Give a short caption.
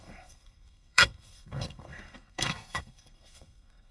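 Steel pry bar striking and levering stones in a rocky crevice: irregular sharp metallic clinks and knocks, some in quick clusters, with loose stones rattling.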